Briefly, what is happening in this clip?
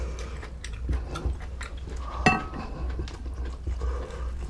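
Spoons and chopsticks clicking and clinking against bowls and side-dish plates during a meal of spicy yukgaejang, with chewing in between.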